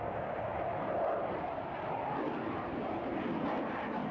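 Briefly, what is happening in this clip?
A military jet fighter flying display passes.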